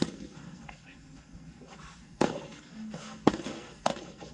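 Sharp pops of a rubber soft tennis ball being hit with rackets during a rally, four in all, the loudest about two and a half and three and a half seconds in.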